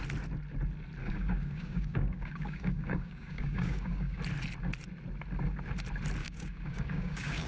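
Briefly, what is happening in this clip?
Seawater rushing and splashing over a body-mounted waterproof camera housing while a kitesurfer is dragged through surf, with a heavy low rumble of water and wind buffeting the case.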